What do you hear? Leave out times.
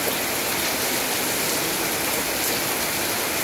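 Steady heavy rain falling on tarpaulin awnings and a wet paved lane, with runoff pouring from the tarp edges.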